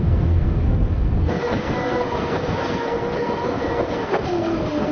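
Twin 300 hp outboard motors driving a boat at speed, a steady whine over rushing wind and water. A heavy low rumble cuts off about one and a half seconds in. The whine drops slightly in pitch about four seconds in.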